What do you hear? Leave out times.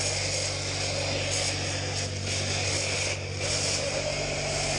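High-pressure wash lance spraying a dirt bike and the wash-bay floor: a steady hiss of spray over a steady low hum.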